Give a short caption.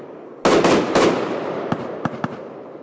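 Lesli "Dark Water" compound firework battery firing: a few small pops.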